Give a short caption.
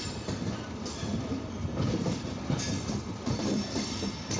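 Indian Railways express passenger train running on the track.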